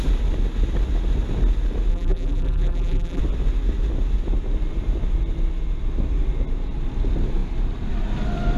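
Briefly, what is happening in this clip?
In-cabin sound of a stock 2007 BMW 335i's twin-turbo inline-six under acceleration.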